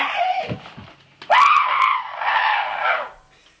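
A person screaming in a high, strained voice: a short scream at the start, then a longer one beginning about one and a half seconds in and lasting nearly two seconds.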